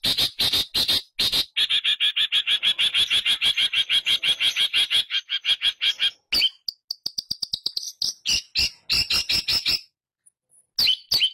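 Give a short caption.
Long-tailed shrike (pentet) singing.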